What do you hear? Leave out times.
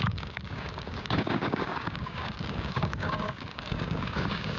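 Wood campfire crackling and hissing as snow-damp split logs steam on it, with dense small pops and an occasional knock of a log being set onto the fire.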